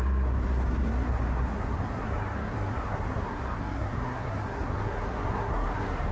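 Low, steady rumble with a faint hum, loudest for the first second or so and then easing to a steady background noise.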